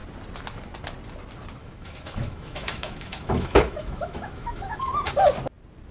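German Shepherd puppies in a wire pen: scattered clicks and scuffling, busier in the second half, with a few short, rising whines and yelps before the sound cuts off suddenly about five and a half seconds in.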